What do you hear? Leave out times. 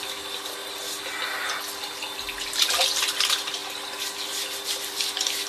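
Tap running into a bathroom sink while water is splashed onto the face with cupped hands.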